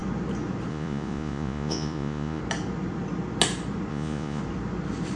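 A fork clinking and scraping against a bowl a few times while someone eats, the sharpest clink about three and a half seconds in, over a steady low room hum.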